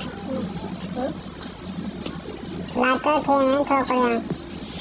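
Crickets chirring in a steady, high-pitched chorus, with a person's voice calling briefly about three seconds in.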